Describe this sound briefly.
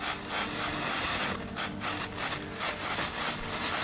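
Comet 'Blitz und Donner' youth ground fireworks burning: an irregular crackling and hissing, with no bang.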